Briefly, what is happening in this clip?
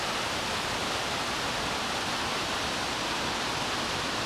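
Large waterfall with a heavy flow of water plunging over a rock ledge into a gorge: a loud, steady rush of falling water.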